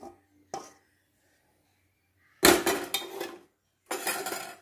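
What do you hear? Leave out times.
A metal utensil knocking and scraping against a kadai of cooked curry.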